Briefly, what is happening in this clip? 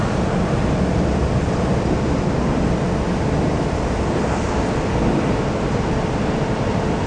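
Automatic car washing machine running.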